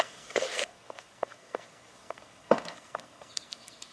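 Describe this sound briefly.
Wooden spoon stirring in a plastic mixing bowl.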